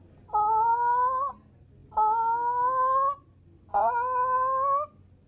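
A woman's imitation of a wild turkey call, blown into her cupped hands: three long hooting notes of about a second each, every one rising slightly in pitch.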